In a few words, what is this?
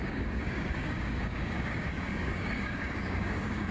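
freight train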